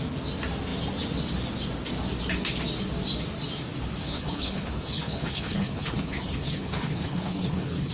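A pile of newborn kittens shifting against each other: soft scattered rustling and faint, tiny squeaks, over a steady low hum.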